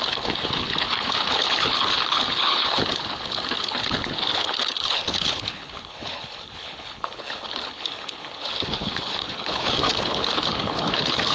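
Mountain bike riding down a dry dirt trail: tyres crackling over dirt and loose stones, with frequent clicks and rattles from the bike. It eases off for a few seconds past the middle, then picks up again.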